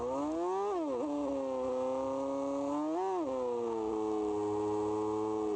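Motorcycle engine under way. It revs up over about a second and drops off sharply, revs briefly once more a little past the middle, then holds a steady cruising note.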